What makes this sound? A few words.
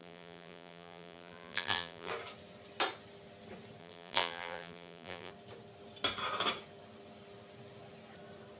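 spatula on griddle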